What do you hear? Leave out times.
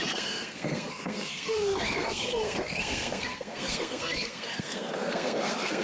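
Two Losi LMT radio-controlled monster trucks racing on dirt, their brushless electric motors and gear drivetrains whining up and down in pitch with the throttle over and over, with knocks from jumps and tyres churning the dirt.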